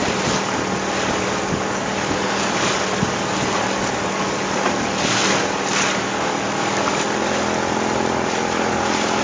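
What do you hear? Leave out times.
Motorboat engine running steadily.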